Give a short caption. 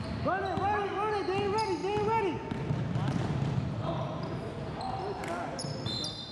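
Pickup basketball game in a large gym: a ball bouncing on the hardwood court and the short knocks of play, under the players' indistinct voices calling out.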